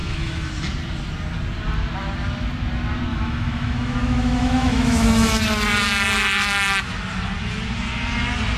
British Motorcycle Grand Prix 2003 ... free practice ... one point stereo mic to minidisk ... quite some buffeting ... time approx ...
Derby, United Kingdom, 11 July 2003